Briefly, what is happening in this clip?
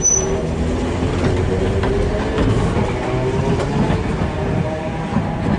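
Hakone Tozan Railway electric mountain train pulling away, its traction motors whining with a pitch that rises as it gathers speed, echoing between the tunnel mouths on either side.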